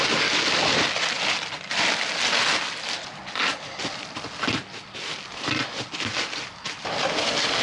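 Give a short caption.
Plastic sheeting and bubble wrap crinkling and rustling as chrome motorcycle exhaust parts are unwrapped by hand, with scattered sharp knocks.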